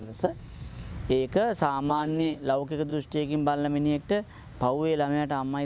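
A steady, high-pitched insect chorus, one continuous shrill drone that does not let up, beneath a man's speaking voice.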